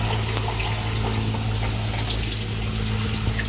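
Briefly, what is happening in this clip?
G scale model train running along garden track: a steady electric motor hum with faint clicking of the wheels over the rails.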